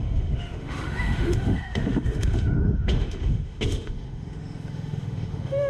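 Wind rushing over the microphone and tyre rumble from a BMX bike ridden along a concrete road, with a rooster crowing in the middle and a few sharp clicks.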